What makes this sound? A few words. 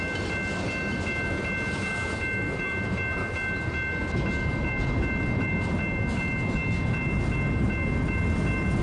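freight train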